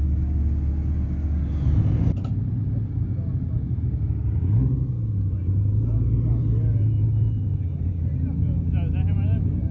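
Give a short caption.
Car engine droning steadily, heard from inside the cabin while driving; later, car engines running nearby with their pitch rising and falling a few times as they are blipped.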